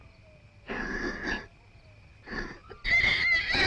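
A horse coughing and blowing in thick smoke: three breathy bursts, the last and loudest near the end.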